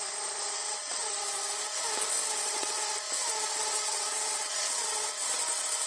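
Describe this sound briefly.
Electric angle grinder grinding the steel spindle (steering knuckle) of a Case 580M backhoe.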